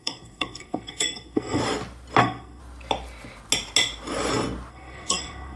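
Metal knife tapping and scraping against a ceramic plate as it cuts through a soft mashed-potato patty: a dozen or so irregular clinks, the loudest about two seconds in.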